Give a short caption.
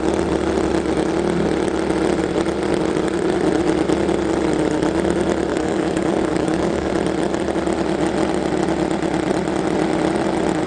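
TechnoPower 9C one-fifth-scale nine-cylinder four-stroke radial engine, glow-plug ignited and burning methanol-nitromethane fuel, running on a test stand and turning a propeller. It holds a steady speed.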